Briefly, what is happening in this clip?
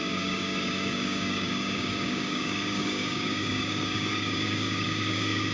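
A road vehicle's engine running steadily while driving at speed, over road and wind noise.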